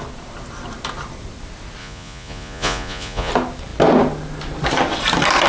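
Hands handling a desktop PC tower: a few short knocks about two and a half seconds in, a sharper knock about a second later, then scraping and rustling.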